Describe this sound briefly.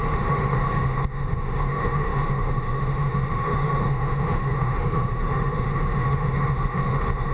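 Steady rushing wind and road noise of a bicycle riding on asphalt, picked up by a handlebar-mounted GoPro, with a constant low drone from vibration through the mount.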